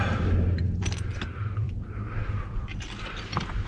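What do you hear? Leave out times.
Scrambling over blocky, loose rock: irregular clicks, scrapes and crunches of hands and boots on stone and gravel, over a steady low rumble.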